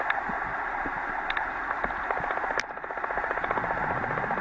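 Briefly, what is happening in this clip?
Steady underwater hiss, as heard by a camera filming beneath the surface, full of dense fine crackling and a few sharp clicks.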